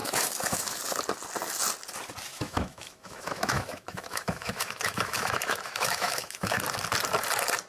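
Clear plastic shrink wrap crinkling as it is torn and pulled off a cardboard box of trading cards, then the box being opened and its foil card packs handled, with many small crackles and clicks throughout.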